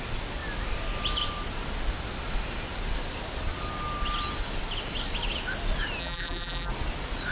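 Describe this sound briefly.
African bush soundscape: insects chirping in repeated short trains.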